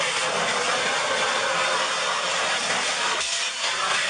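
Vacuum cleaner running steadily, its hose nozzle sucking up crumbs and loosened grime from a glass cooktop.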